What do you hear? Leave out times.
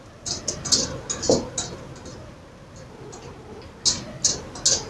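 Kooikerhondje puppies lapping from a stainless steel bowl: faint, quick clicks of tongue and mouth against the metal in irregular runs, broken by short pauses.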